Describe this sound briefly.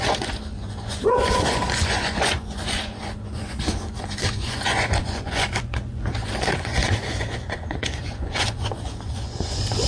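Handling noise from a camera left recording: fabric or hands rubbing and scraping against the covered microphone in irregular rustles, with sharp knocks now and then, over a low steady hum.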